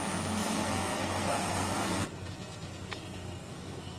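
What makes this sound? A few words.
rice harvester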